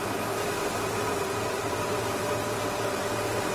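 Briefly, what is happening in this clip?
Round-rod wood sanding machine running steadily as a curved wooden chair part is fed through it, making a constant machine whine over a loud hiss.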